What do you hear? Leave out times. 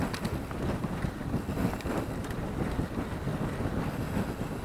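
Wind buffeting an action camera's microphone while a mountain bike runs fast down a rough dirt trail, its tyres rumbling and the frame and parts rattling and clicking over the bumps.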